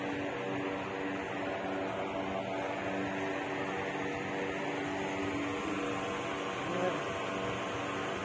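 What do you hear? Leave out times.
Steady background din: indistinct voices over a constant hum with several steady tones, the level even throughout.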